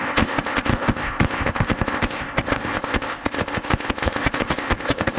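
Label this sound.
firecrackers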